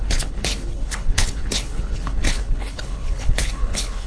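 Tarot cards being shuffled and handled, a run of quick, irregular papery snaps and flicks a few times a second.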